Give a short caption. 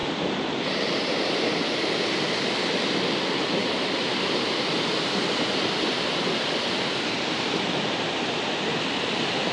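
A swollen, muddy river in flood, its fast water rushing steadily and loudly.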